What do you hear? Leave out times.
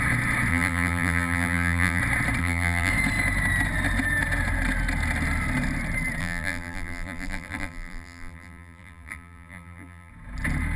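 Side-by-side utility vehicle running as it drives over a dirt track, with a whine that rises and falls as it speeds up and slows.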